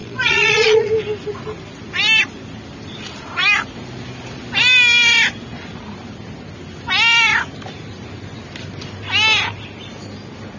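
Domestic cat meowing about six times, one call every second and a half to two seconds, each meow rising and falling in pitch; the longest and loudest comes near the middle.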